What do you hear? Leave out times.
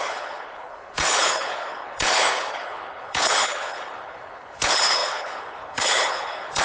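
Ruger LCP II Lite Rack pistol firing .22 LR rounds.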